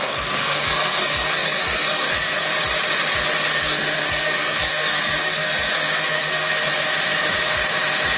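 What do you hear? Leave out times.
Oster countertop blender running on ice and frozen strawberries.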